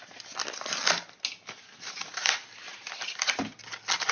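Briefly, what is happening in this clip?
Cardboard blind box being opened by hand.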